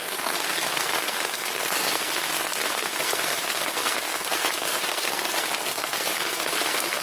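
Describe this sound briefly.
Heavy rain falling steadily: a dense, even patter of many small drop ticks that does not let up.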